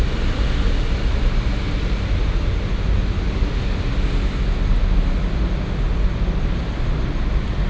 Xiping Rd., Douliu City, Yunl 斗六市 - The train runs through
Next to the railway
Yunlin County, Taiwan, 3 March 2017